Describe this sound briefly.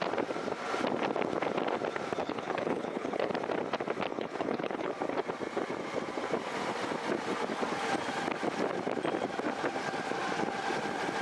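Wind rushing over the microphone of a camera moving along the road among a pack of cyclists, with constant rattling and clicking from the ride.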